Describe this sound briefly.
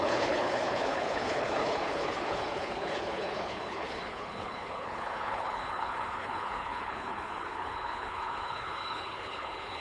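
Jet airliner on its landing approach.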